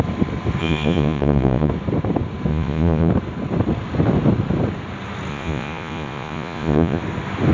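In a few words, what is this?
vehicle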